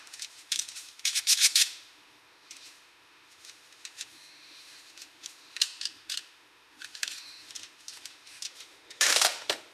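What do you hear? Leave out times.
Cardboard box and molded pulp packaging being handled: rustling and scraping in irregular bursts with scattered clicks and knocks, and quieter pauses between.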